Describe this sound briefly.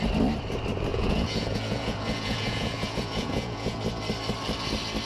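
Dirt bike engine revving up and down a few times.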